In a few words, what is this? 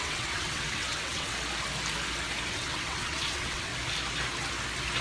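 running water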